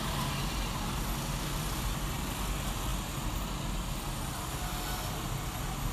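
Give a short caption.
City street traffic: a steady rumble of car and motorcycle engines.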